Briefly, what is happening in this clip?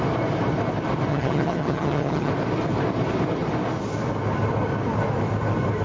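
Climax geared steam locomotive running under way, heard from inside its cab: a loud, steady din of engine and running noise that holds unbroken.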